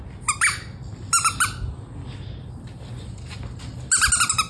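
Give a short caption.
Squeaky dog toy squeaking in short, high squeaks.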